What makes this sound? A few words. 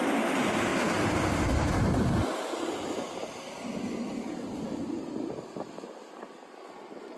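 tractor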